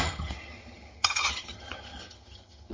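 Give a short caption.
A metal hand tool clinking and scraping against a pierced freeze plug in the engine block as it is worked loose. There are a few separate clinks with short pauses between them, the first the loudest.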